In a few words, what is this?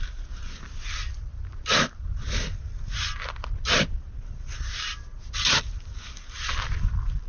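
crunching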